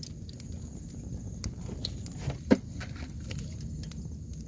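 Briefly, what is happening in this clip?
Scattered crackles and pops from an open wood fire under an iron wok of heating oil.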